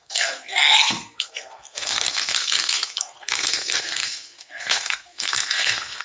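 A Barcel Turbos Flamas plastic chip bag crinkling as a hand rummages in it, with chips being crunched.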